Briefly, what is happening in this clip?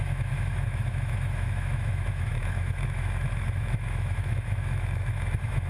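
Motorcycle cruising steadily at road speed: the engine runs with a constant low drone under a haze of wind and road noise, with no change in speed or revs.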